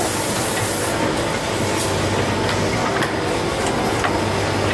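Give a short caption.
Automatic ice cream filling and packing machine running.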